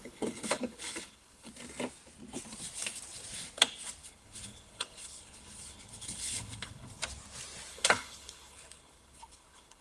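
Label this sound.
hand tools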